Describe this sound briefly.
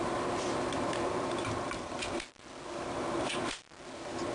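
Irregular light clicks and clacks of a VLTOR nylon plastic tactical bipod's legs being folded and handled against a rifle's rail, over a steady background hum.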